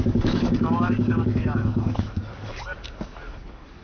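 KTM quad's engine idling with a steady, rapid, even pulse, dying away about two seconds in.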